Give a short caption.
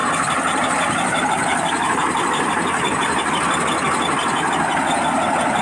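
Crawler-tracked rice combine harvester at work.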